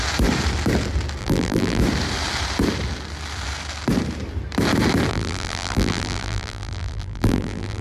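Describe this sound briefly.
Aerial fireworks display.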